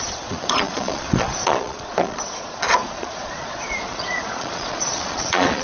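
Hammer striking, nailing timber cladding boards to a wooden rail: a few separate blows, then three quick, loud strikes near the end.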